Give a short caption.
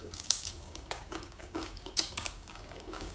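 Close-up chewing and crunching of grilled crocodile with crisp skin, as irregular sharp crunches.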